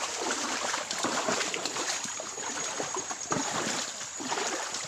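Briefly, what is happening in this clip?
Shallow stream water splashing and swishing as people wade through it, over the steady rush of the flowing stream.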